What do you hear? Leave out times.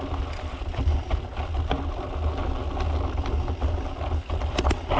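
Steady wind rumble buffeting the microphone of a moving mountain bike, with the rolling noise of its tyres on a dirt trail.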